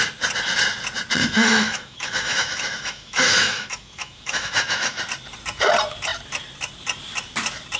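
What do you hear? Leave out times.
Table alarm clock ticking steadily.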